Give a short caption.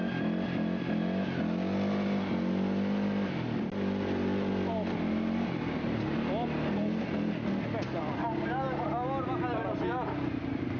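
CFMoto CForce ATV's single-cylinder engine under way on a rough dirt trail, its pitch rising and falling again and again with the throttle.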